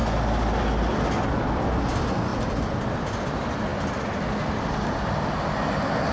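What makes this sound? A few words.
truck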